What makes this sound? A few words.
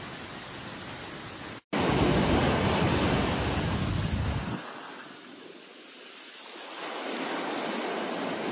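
nature ambience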